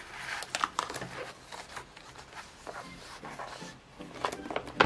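A sheet of paper and a clear plastic document sleeve in an A4 document holder rustling and crinkling as the sheet is slid into the sleeve, with scattered small taps and a sharper click near the end.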